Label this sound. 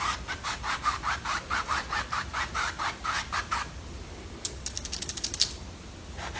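paintbrush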